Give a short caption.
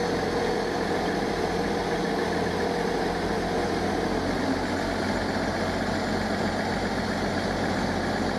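Coupled Class 158 and Class 159 diesel multiple units pulling slowly out, their underfloor diesel engines running with a steady drone.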